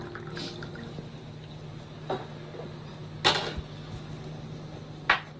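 Water being poured into a glass, with three sharp knocks; the loudest falls about halfway through.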